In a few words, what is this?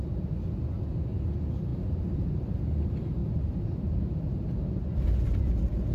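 airplane cabin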